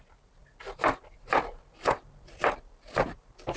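Chef's knife slicing half a red onion on a wooden cutting board: six even cuts, about two a second, starting about a second in.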